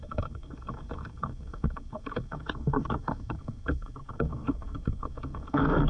contact microphones on a single reed
Lithuania, 5 July 2017, 14:45